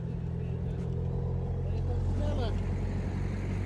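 A car's engine running close by, a steady low hum. A brief voice calls out about two and a half seconds in.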